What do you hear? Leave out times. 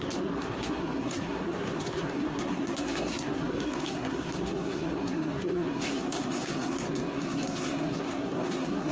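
Clear plastic packaging crinkling and rustling in irregular crackles as a bagged set of magnetic paper doll sheets is handled and leafed through, over a steady low hum.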